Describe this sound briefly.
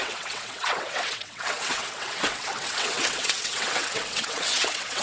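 Water sloshing and splashing in an ice-hole bathing pool as a man dips in the icy water.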